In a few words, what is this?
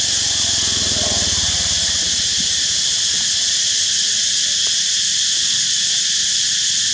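cicada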